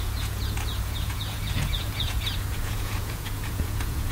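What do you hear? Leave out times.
Light scratching and scraping from hand work on a wooden hand-plane knob.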